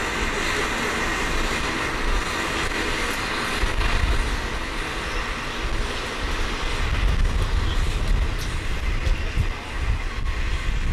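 Kanto Railway Joso Line diesel railcar approaching on the track, its low engine and rail rumble building from about halfway through and staying loud.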